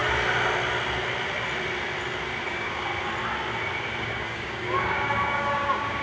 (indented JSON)
{
  "title": "Mitte, Berlin, Germany - nachbarn buhen baergida aus",
  "date": "2016-09-26 21:13:00",
  "description": "von ca. 50 polizist/inn/en begleitet, werden ca. drei dutzend baergida demonstrant/inn/en von nachbar/inne/n ausgebuht. //neighbours booing at a few dozens of right-wing baergida-demonstrators.",
  "latitude": "52.54",
  "longitude": "13.38",
  "altitude": "42",
  "timezone": "Europe/Berlin"
}